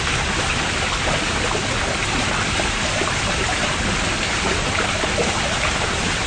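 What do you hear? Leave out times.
Steady, even rush of running water, with no separate splashes, strokes or changes.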